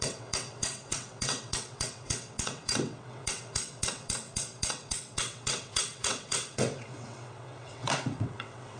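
AR-15 A2 rear sight's windage knob being turned through its detents: a steady run of sharp metallic clicks, about three a second for some seven seconds, then a single softer knock near the end.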